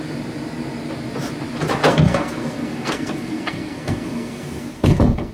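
Steady low hum with a cluster of knocks about one and a half seconds in and a louder pair of thumps near the end, household knocks of the cupboard-or-door kind.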